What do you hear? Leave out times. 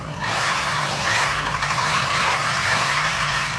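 Tractor-driven Pöttinger wood chipper running steadily, with two spells of loud chipping as branches are fed in.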